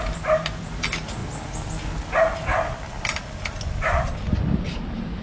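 A dog barking, about half a dozen short barks at uneven intervals, with a few sharp clicks about a second in.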